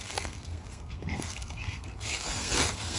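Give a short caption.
Bubble wrap and plastic packaging crinkling and rustling quietly as a rubber engine mount is handled and turned over on it.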